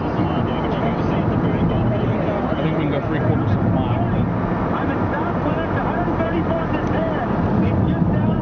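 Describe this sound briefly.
Steady road and wind noise of a car driving at speed, heard from inside the moving car.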